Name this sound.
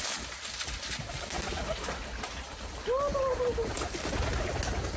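pigeon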